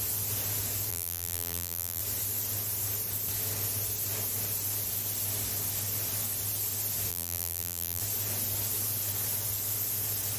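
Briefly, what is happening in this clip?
Gravity-feed compressed-air paint spray gun hissing steadily as it lays a coat of black paint, over a steady low hum from the paint booth's exhaust fan.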